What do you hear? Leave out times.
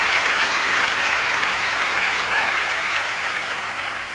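Theatre audience applauding steadily.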